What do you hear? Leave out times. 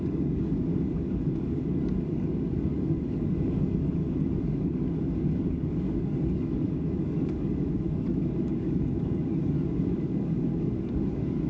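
Inside the cabin of a Boeing 737-700 taxiing, heard from a rear seat: a steady low drone from its CFM56-7B turbofans at taxi power, with faint steady whining tones above it.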